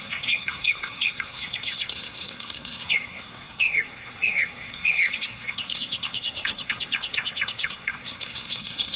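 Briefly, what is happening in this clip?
Songbirds singing.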